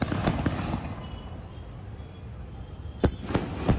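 Cock Brand Coronet aerial shells, about 2-inch, fired from a stand: a rushing hiss with a quick run of sharp cracks at lift-off, then, a little after three seconds in, three loud bangs about a third of a second apart as the shells burst.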